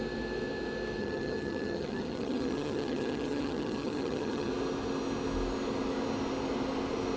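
JBC hot air rework station blowing a steady hiss of hot air at the connector, with a fan tone that rises and settles higher about one and a half seconds in.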